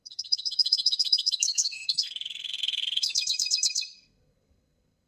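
European goldfinch singing: a burst of about four seconds of rapid, high twittering notes with a buzzy trill in the middle.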